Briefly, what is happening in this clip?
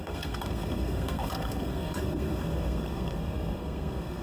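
A few light clicks and knocks from a soldering gun and small parts being handled on a workbench, over a low steady hum.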